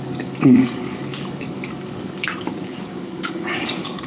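Close-miked mukbang eating sounds: wet squishes, smacks and clicks from fingers in butter sauce and a chewing mouth. A short low hummed "mm", falling in pitch, comes about a second in.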